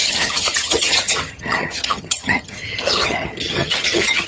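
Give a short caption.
Close-miked eating of stirred yogurt: spoons scraping and clicking in yogurt cups, with slurps and lip smacks, and a plastic spoon wrapper crinkling as it is torn open.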